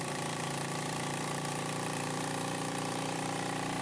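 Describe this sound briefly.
Cruiser motorcycle engine running steadily at road speed, heard from the rider's seat.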